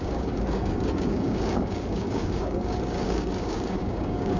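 Steady rumble of a passenger train coach running along the rails, heard from inside the coach. A faint steady whine comes in about two and a half seconds in.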